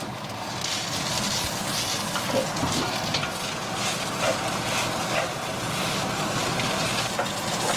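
Rice frying in a hot wok, a steady sizzle, with a wooden spatula scraping and turning it in the pan.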